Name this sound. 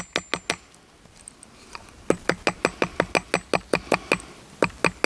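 hammer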